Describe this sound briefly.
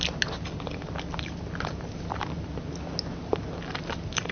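Close-miked eating of soft chocolate cake: chewing and wet mouth clicks, with scattered short clicks and scrapes as a spoon works cake off a plastic tray. A low steady hum runs underneath.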